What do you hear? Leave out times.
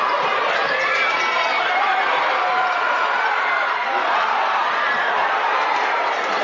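Gym crowd chatter, many voices at once, with a basketball bouncing on the hardwood court.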